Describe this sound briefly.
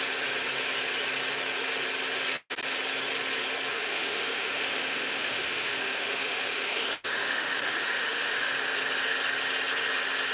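Personal-size cup blender running continuously, blending fruit, oats and seeds with almond milk into a smoothie.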